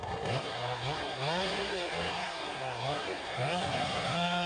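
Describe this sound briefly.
Gas chainsaw revving up and down in quick throttle blips.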